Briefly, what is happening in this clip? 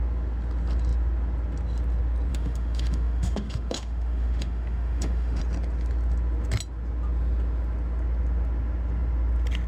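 Eating by hand from a plate: scattered clicks and clinks of chopsticks against a ceramic plate and small freshwater crabs being broken apart, over a steady low hum.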